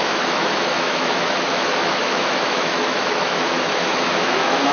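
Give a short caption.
Steady rushing noise of a large electric barn fan running.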